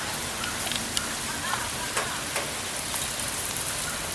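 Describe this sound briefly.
Steady rain falling, with scattered drops ticking on nearby surfaces.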